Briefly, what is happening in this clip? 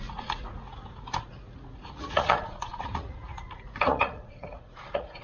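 Hand socket ratchet clicking in short strokes as the bolt of a rubber bump stop is driven into a rear coil-spring seat, mixed with knocks of the tool and the rubber against the spring.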